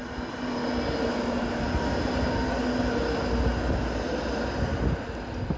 Sound effects > Vehicles
tram-apple-1
outside, tram, tramway, vehicle